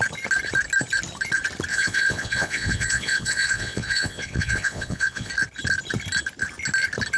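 A bell on the horse's harness jingling in a steady pulse as it walks, over irregular knocks of hooves on the paved trail.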